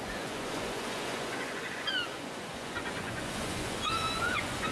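Surf washing onto a beach in a steady hiss, with gulls calling: a short falling call about two seconds in and a longer call near the end.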